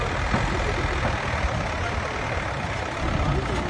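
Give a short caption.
Backhoe loader's diesel engine running steadily as the machine drives over rough earth with its front bucket down.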